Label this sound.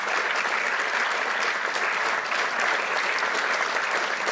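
applause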